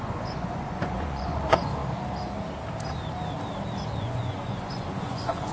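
A few light metal clicks, one sharper about one and a half seconds in, as a hex nut and lock washer are threaded by hand onto a caster bolt on a steel creeper frame. Faint high chirping repeats in the background, with a quick run of short falling chirps midway.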